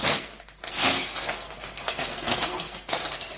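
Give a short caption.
Gift-wrapping paper crackling and tearing as a large present is pulled open by hand, in several loud bursts.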